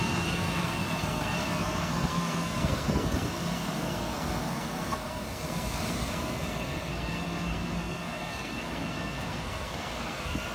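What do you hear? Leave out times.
Metro-North electric multiple-unit commuter train moving along the platform, with a steady rumble of wheels on rail.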